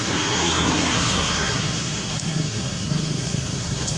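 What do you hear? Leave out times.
Road traffic.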